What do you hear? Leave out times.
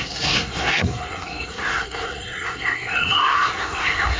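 Hen clucking on and off.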